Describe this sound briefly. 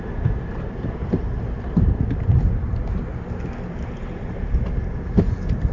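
Wind buffeting the microphone: a low, uneven rumble that rises and falls in gusts.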